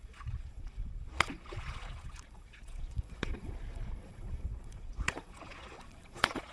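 Small waves sloshing and lapping in shallow water, with wind rumbling on the microphone. Four sharp splashes, about two seconds apart.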